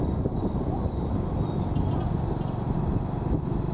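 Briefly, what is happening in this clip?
Honda Win 100 single-cylinder motorcycle running while riding, under a steady low rumble of wind on the microphone. A constant high-pitched whine runs throughout.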